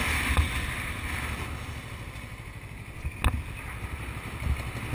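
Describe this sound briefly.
Riding a sport motorcycle, heard from a bike-mounted camera: wind rushing over the microphone along with the running engine.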